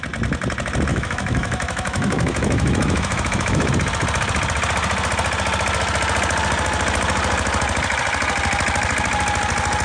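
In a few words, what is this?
tractor engine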